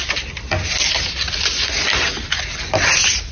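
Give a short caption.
Strips of paper rustling and crinkling as they are folded back and forth over each other into an accordion on a wooden desk, with a few soft knocks of hands pressing on the desk top.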